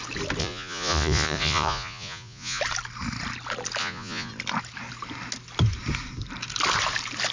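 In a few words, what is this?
water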